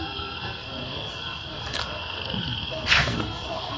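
Outdoor animal chorus: a steady high buzz under rows of short repeated calls, with one sharp click about three seconds in.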